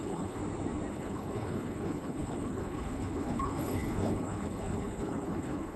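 Škoda 15T low-floor tram passing close by, its wheels rumbling on the rails, with a steady high-pitched whine throughout.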